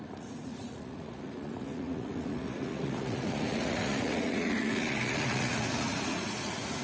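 Street traffic with a motor vehicle passing close by: engine hum and tyre noise swell to a peak about four and a half seconds in, then fade.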